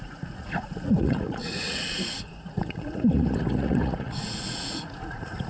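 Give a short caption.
Scuba diver breathing through a regulator underwater.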